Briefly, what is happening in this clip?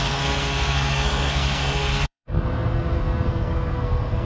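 A fuel pump hums steadily as a plastic jerrycan is filled. After a sudden cut, the 5.7-litre HEMI V8 of a Dodge Ram pickup runs steadily, heard up close.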